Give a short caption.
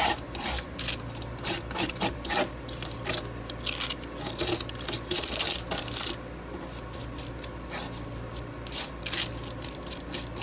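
Palette knife scraping, smearing and folding thick oil paint on a palette: short, irregular strokes in quick clusters with brief pauses between them.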